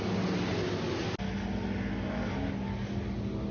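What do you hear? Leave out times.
Several dirt-track stock car engines racing around an oval, their engine notes overlapping.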